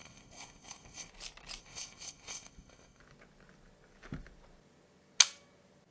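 Small plastic film camera being handled and worked open by hand: a quick run of light plastic clicks, a softer knock about four seconds in, and one sharp snap about five seconds in.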